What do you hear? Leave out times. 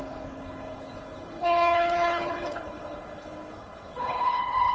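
Indian Railways WAP-7 and WAP-5 electric locomotives sounding their air horns: a few short blasts.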